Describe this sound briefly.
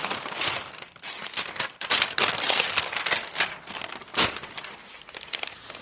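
Gift wrapping paper crinkling and rustling as a present is unwrapped, in a dense run of irregular crackles.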